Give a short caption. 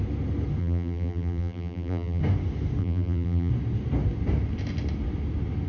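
Meitetsu 6000 series electric train running slowly into a station, heard from inside the front car.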